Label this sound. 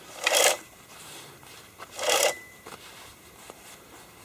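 chainsaw chain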